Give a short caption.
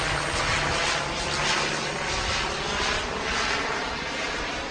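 Bombardier DHC-8-Q100 twin-turboprop airliner climbing away just after passing overhead on a touch-and-go.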